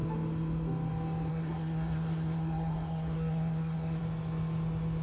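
A boat's 115 hp outboard motor running steadily at speed, a constant hum under the rush of wind and water from the wake.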